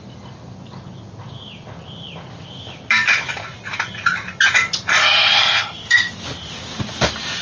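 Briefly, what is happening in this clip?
Morning forest ambience with animal and bird calls: repeated calls that glide in pitch.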